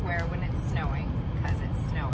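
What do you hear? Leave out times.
A woman talking over a steady low rumble of road noise inside a moving car's cabin.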